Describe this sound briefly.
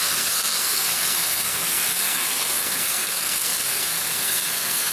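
Oxy-fuel cutting torch on a Victor pattern-tracing machine cutting through 5/8-inch steel plate: a steady hiss of the cutting-oxygen jet blowing molten metal out through the kerf.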